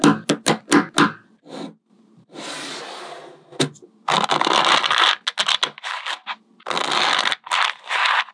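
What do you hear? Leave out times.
Small magnetic balls clicking and snapping together in quick runs of sharp clicks, with short pauses between the runs.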